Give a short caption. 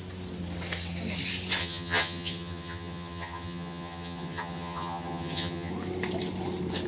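Crickets trilling steadily at a high pitch, with a faint low hum underneath.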